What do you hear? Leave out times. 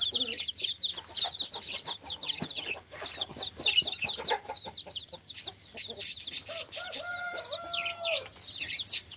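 Baby chicks peeping without a break, many short, high-pitched, downward-sliding peeps overlapping at once.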